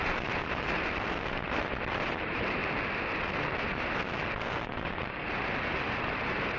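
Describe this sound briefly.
Weak long-distance medium-wave AM signal on 954 kHz demodulated by a software-defined radio.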